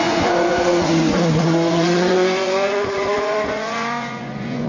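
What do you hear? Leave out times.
Open-wheel single-seater race car engines revving hard as the cars pass in turn, each one's pitch climbing, dropping back at an upshift and climbing again, with some tyre squeal.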